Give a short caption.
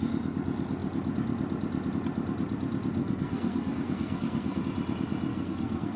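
Meitetsu 6000 series electric train standing at the platform, its onboard equipment giving a steady low hum with a fast, even pulse.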